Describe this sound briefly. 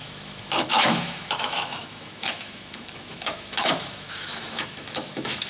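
Knife blade scraping along blistered paint over rusted steel, lifting loose flakes of paint and rust scale: a run of irregular scratchy crackles.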